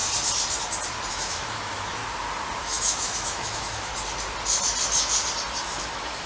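European goldfinches twittering: three spells of high, thin chatter, one at the start, another about three seconds in and a longer one about five seconds in.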